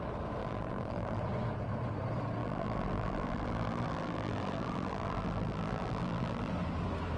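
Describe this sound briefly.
Diesel engine of a vintage Routemaster double-decker bus running at a steady note as the bus pulls away and drives past.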